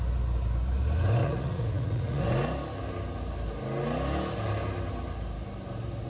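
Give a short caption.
1969 Chevrolet C10 pickup's engine revving as the truck pulls away and accelerates.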